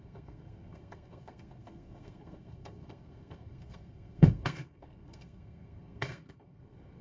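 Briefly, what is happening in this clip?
Small plastic and metal clicks and taps as a GeForce GTX 780 graphics card is worked loose from its motherboard slot and case bracket.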